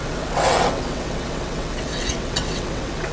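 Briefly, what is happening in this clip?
Painting knife dragging thick water-mixable oil paint across canvas: a handful of short, faint scrapes with pauses between them.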